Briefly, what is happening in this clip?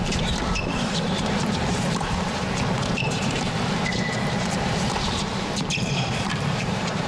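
Hard-court tennis rally.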